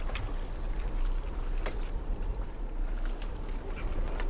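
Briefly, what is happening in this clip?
Steady wind rumble buffeting the microphone aboard a small boat, with a few sharp clicks and knocks.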